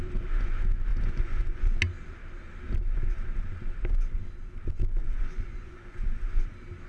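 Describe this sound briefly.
Mountain bike ridden fast down a dirt forest trail, heard from a helmet-mounted camera: rushing wind on the microphone and tyre noise on dirt, with frequent sharp knocks and rattles from the bike over bumps. The rush eases briefly a couple of times.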